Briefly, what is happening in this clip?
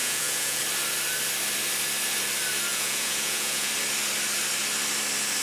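Dremel rotary tool running at high speed while its small bit cuts a profile in MDF: a steady whine over a dense hiss, with a few steady hums underneath.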